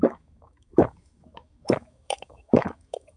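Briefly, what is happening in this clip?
Sipping a drink through a straw from a paper cup and gulping it down.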